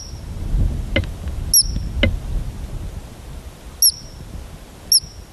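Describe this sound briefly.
A ground squirrel giving short, sharp, high-pitched chirps.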